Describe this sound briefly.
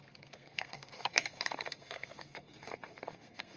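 A sheet of printer paper being folded by hand: rustling and crinkling as it is bent over, with sharper brief rasps from time to time as the folds are pressed flat.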